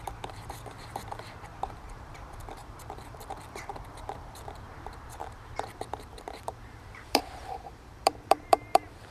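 Metal spoon stirring coffee in a steel camp mug, with light scraping and clinking against the mug. Near the end come one sharp clink and then four quick taps on the mug, each ringing briefly.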